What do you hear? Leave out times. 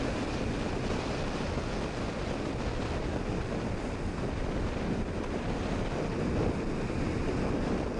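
Wind rushing over a motorcycle rider's helmet-mounted microphone while cruising on the open road, with the engine running at a steady pitch underneath.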